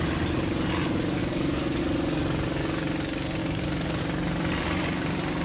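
Motorboat engine running steadily at constant speed, an even hum that neither rises nor falls.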